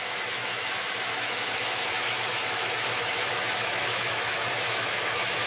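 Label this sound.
train horn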